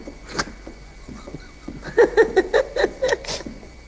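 A person laughing in a quick run of short high-pitched bursts, starting about two seconds in, after a single sharp knock just over half a second in.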